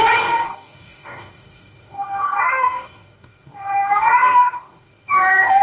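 A cat meowing: a louder call fades at the start, then three separate drawn-out meows follow, each under a second, about a second and a half apart.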